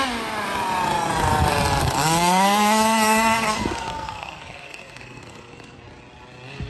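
Two-stroke gas engine of a 1/5-scale HPI Baja 5B RC buggy revving as it drives. The pitch climbs, drops, climbs higher about two seconds in, then falls to a low idle before picking up again near the end. The engine is still bogging a little on acceleration.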